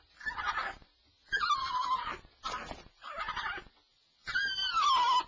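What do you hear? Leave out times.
Staffordshire bull terrier whining and crying on its first night, in a long run of repeated high, wavering calls.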